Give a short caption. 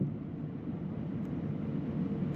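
Steady low rumble and hiss inside the passenger cabin of an Airbus A319 taxiing, the jet engines running with the airframe rolling along the taxiway.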